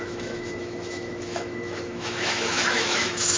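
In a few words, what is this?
pouring rice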